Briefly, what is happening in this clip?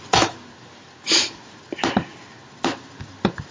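Several separate sharp clicks of computer input as a Mac is operated by hand.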